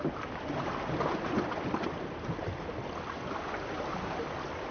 南濱公園, Hualien City - Rocks and waves
sound of the waves
Zoom H2n MS+XY